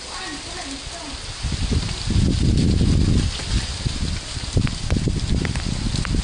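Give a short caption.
Wet snow falling with a steady patter and many scattered sharp ticks.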